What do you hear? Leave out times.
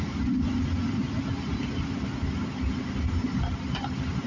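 Car engine heard from inside the cabin.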